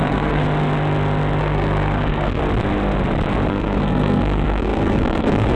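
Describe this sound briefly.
FPV racing quadcopter's motors and propellers heard through its onboard microphone.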